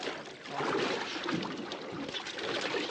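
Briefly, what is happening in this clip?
Water splashing and slapping around a small aluminium boat, broken by frequent short knocks and rattles.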